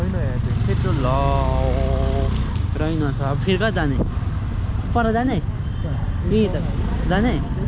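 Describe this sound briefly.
A person talking and calling out over the steady low rumble of a motorcycle that is running with riders aboard.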